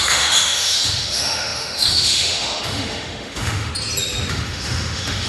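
Basketball game in a gym: a ball bouncing on the court in repeated low thuds, short high squeaks, and players' voices echoing in the hall.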